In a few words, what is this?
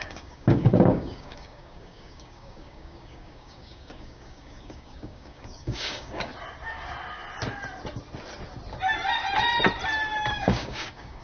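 rooster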